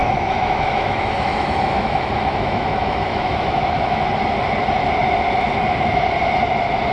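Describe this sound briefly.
SMRT C151C metro train running through the tunnel, heard from inside the carriage: a steady rumble of wheels on track with a droning hum from the drive.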